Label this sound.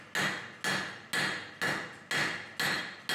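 hammer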